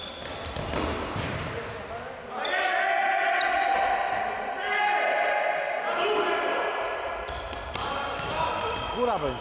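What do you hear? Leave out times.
Futsal ball being kicked and bouncing on a hard sports-hall floor, with players' shouts and calls, all echoing in the large hall.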